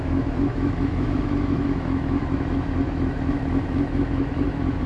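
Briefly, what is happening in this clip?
Honda Fireblade's inline-four engine dropping in pitch as the bike slows in traffic.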